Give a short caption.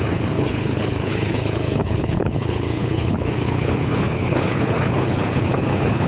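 Motorcycle engine running at a steady cruising speed, with wind rushing over the microphone while riding.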